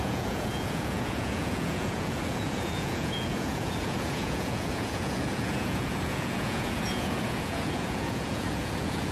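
Steady rushing of breaking waves and whitewater in an artificial wave pool.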